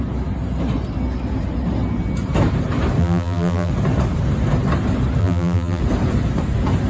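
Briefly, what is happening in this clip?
JR Kyushu electric train running along the track, heard from inside behind the driver's cab: a steady rumble with scattered clicks from the wheels on the rails.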